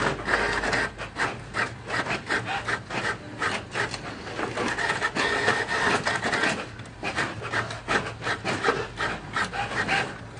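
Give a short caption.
Epson WorkForce WF-5620 inkjet printer printing pages: the print head carriage shuttles back and forth with rapid clicking and rubbing.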